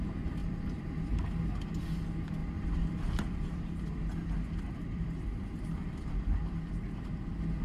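Boeing 737 cabin while taxiing: the jet engines run at idle with a steady hum over a low rumble. One sharp click about three seconds in.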